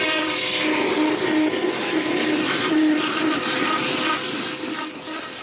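Hydrovac digging: high-pressure water from the digging wand blasting the soil while the truck's vacuum dig tube sucks up the slurry. It makes a steady hiss of rushing water with a faint hum under it, played at double speed.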